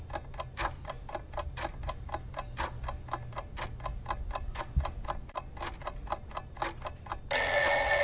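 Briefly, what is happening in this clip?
Twin-bell mechanical alarm clock: quick, even ticking.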